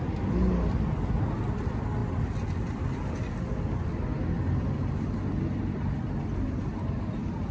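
Steady road and engine noise of a car driving.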